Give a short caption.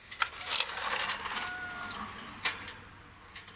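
Black-capped lory climbing on a wire birdcage, its claws and beak clicking and rattling against the metal bars.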